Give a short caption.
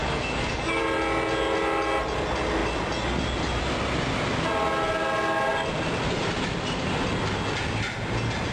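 Passenger train horn sounding a series of blasts over the rumble and clickety-clack of a train running past on street track.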